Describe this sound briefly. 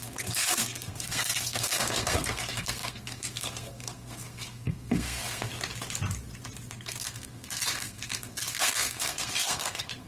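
Foil trading-card pack wrappers being torn open and crinkled by hand, in irregular bursts.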